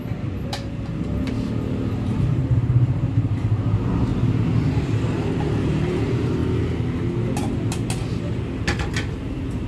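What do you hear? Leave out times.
Street-stall noise: a steady rumble of road traffic.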